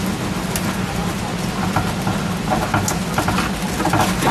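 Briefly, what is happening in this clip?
Hands fluffing and adjusting the branches of an artificial pine wreath.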